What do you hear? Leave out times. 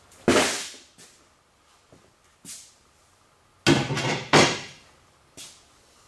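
Metal engine parts being handled and set down, giving a few loud clanks.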